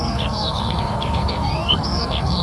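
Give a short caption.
Many small birds chirping and twittering continuously.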